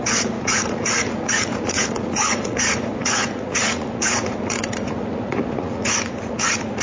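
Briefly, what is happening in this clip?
Hand ratchet clicking in runs of strokes as it drives screws into the splash shield's retaining clips.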